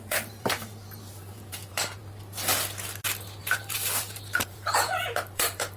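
Sharp, irregular knocks of a whole coconut being struck by hand to crack its shell, a dozen or so hits with rustling handling noise between them.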